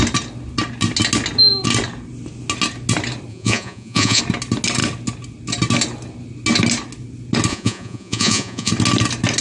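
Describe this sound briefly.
Popcorn kernels popping in a covered pan, the pops ticking against the glass lid.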